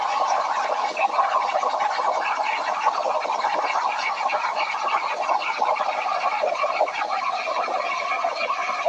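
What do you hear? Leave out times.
CNC plasma table's torch cutting steel plate: the plasma arc and its air stream make a steady, rough hiss as the torch travels along the cut.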